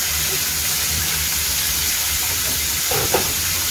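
Oil sizzling steadily in a wok as water spinach stems fry and sliced onions are tipped in. A short sharp sound a little past three seconds in.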